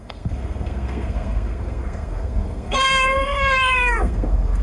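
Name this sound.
cat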